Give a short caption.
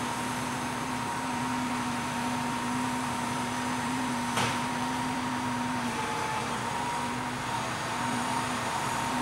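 Grapple truck's engine running steadily to power its hydraulic knuckle-boom crane, a steady hum with a high tone over it that shifts slightly in pitch as the grapple lifts and places a big log section.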